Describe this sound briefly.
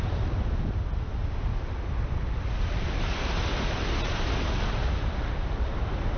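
Gulf surf breaking and washing on the beach in heavy wind, with wind buffeting the microphone as a constant low rumble.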